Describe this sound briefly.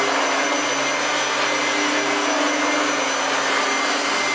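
Kenmore 3116 Heavy Duty Plus upright vacuum cleaner, made by Whirlpool for Sears, running on its low speed setting while being pushed over carpet. It is still loud: a steady rush of motor and airflow with a thin high whine on top.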